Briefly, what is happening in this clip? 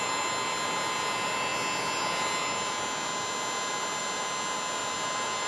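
Electric heat gun blowing hot air steadily onto heat-shrink tubing, its fan running with a thin steady whine.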